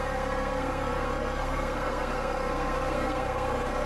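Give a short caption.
Polaris Sportsman 570 ATV's single-cylinder engine running at a steady speed while riding, its pitch holding level throughout.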